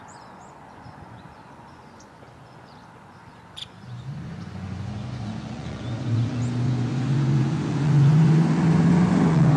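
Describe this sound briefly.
Motor vehicle passing.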